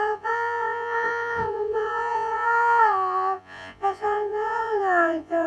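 A woman singing unaccompanied: a short note, then a long high note held for about three seconds, then after a brief break a few shorter notes, with the pitch sliding down near the end.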